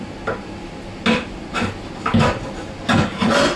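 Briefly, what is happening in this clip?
Handling noise from a CR30 belt printer's belt and aluminium frame assembly being shifted on a benchtop while a new print belt is fitted: several short knocks and, later on, a longer rub.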